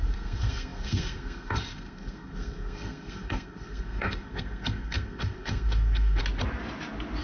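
Chef's knife chopping fresh herbs on a wooden cutting board: a few separate sharp knocks, then a quick run of lighter chops, about four or five a second, in the second half.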